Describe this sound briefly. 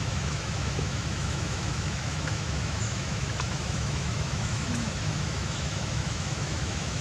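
Steady wind noise on the microphone: a low rumble under an even hiss, with a few faint ticks.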